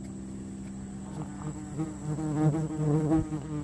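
A flying insect buzzing close by, its pitch wavering up and down, for about two seconds from one and a half seconds in, over a steady low hum.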